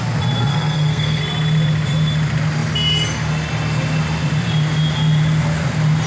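Street traffic: a steady low engine drone from motorcycles and other vehicles on the road, with a few short high tones over it.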